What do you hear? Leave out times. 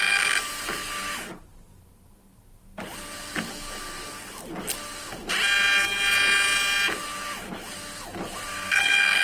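Honeywell PX940 industrial thermal label printer printing and feeding labels.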